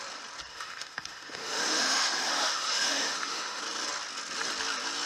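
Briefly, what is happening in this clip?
Enduro dirt bike engine revving up and down as it is ridden over rough trail.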